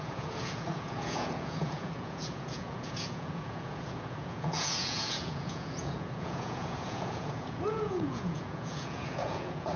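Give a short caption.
Print-shop working sounds.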